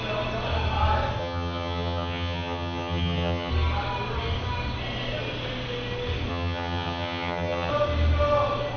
Captação no Hospício. Residência Universitária - Hospício. Residência Universitária
Captação feita com base da disciplina de Som da Docente Marina Mapurunga, professora da Universidade Federal do Recôncavo da Bahia, Campus Centro de Artes Humanidades e Letras. Curso Cinema & Audiovisual. CAPTAÇÃO FOI FEITA COM UM PCM DR 50. RESIDÊNCIA UNIVERSITÁRIA HOSPÍCIO EM CRUZ DAS ALMAS-BAHIA.
Bahia, Brazil